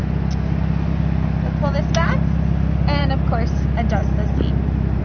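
A car engine idling steadily, a low even hum, with faint voices over it.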